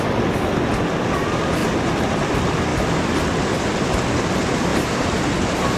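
Small mountain stream cascading over boulders: a steady, unbroken rush of water close by.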